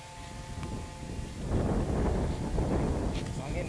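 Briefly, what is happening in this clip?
Twin electric brushless motors and three-blade propellers of a radio-controlled ATR 72-600 model plane whining as it flies overhead.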